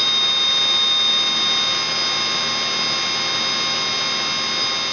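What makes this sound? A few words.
intercom hum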